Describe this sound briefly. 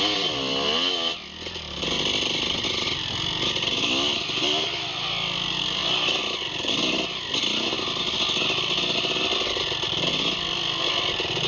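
Suzuki RM250 two-stroke single-cylinder dirt bike engine, ridden with the throttle working the revs up and down. The revs rise and fall repeatedly.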